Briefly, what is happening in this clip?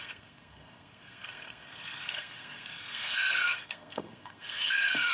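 Electric motor being spun up as a generator in three short bursts, each a high whirring with a whine in it that dies away between bursts. A few sharp clicks and knocks come first.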